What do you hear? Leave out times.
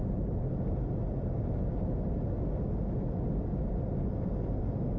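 Steady road and wind noise from a car driving at highway speed: a constant low rumble that holds at one level throughout.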